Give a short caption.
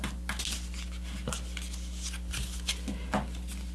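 Paper being folded and creased by fingers: faint rustling and soft crackles with a few sharper clicks.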